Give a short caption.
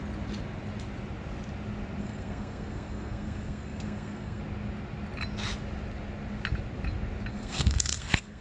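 Light metallic clinks of C-clamp vise grips knocking against an aluminium clutch hub as they are fitted and repositioned.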